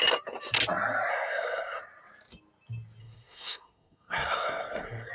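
Two sharp clicks, then two stretches of rasping, rubbing noise, each about a second long, close to the microphone: handling noise as someone works at the recording device.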